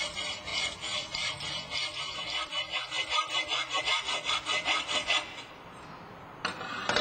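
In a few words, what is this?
hacksaw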